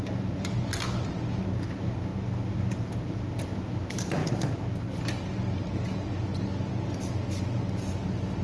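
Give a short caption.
Scattered small metallic clicks and clinks as an electric scooter's rear hub-motor wheel and its axle hardware are handled and worked loose.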